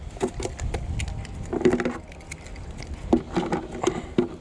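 Irregular knocks and taps of hands and fishing gear against an inflatable paddle board while a hooked fish is being brought in, with a low rumble about a second in.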